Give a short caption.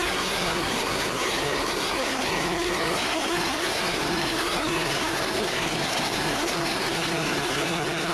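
O.S. .95 model aircraft engine running steadily in flight, heard from onboard.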